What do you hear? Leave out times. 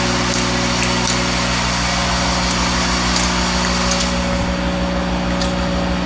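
Monarch 10EE toolroom lathe running with a steady hum, with a few faint light ticks over it.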